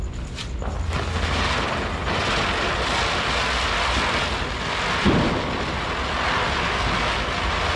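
Ground-spinner firework (bhoo chakra) hissing steadily as it burns and spins, spraying sparks. It builds about half a second in, after a couple of sharp cracks.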